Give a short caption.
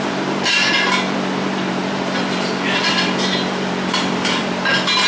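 Metal tools and parts clinking and tapping in short, irregular bursts, about eight over the stretch, over a steady low hum.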